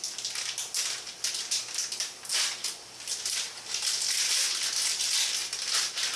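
Plastic shredded-cheese bag crinkling and crackling as it is pulled and worked open by hand, in a rapid irregular stream of rustles. The bag is a stubborn one that will not open smoothly.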